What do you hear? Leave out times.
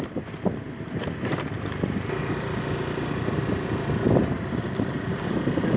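Wind rushing over the microphone of a moving motorcycle, with the engine running underneath.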